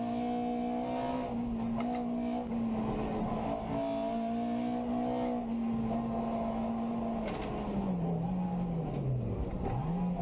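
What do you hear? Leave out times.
Race-tuned VW Polo's 1.3-litre four-cylinder engine heard from inside the cabin, held at high revs through a slalom run, with brief dips in pitch.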